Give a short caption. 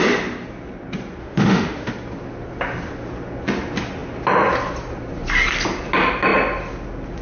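Rolling pin knocking and clacking against the work surface as bread dough is rolled out, about a dozen irregular knocks.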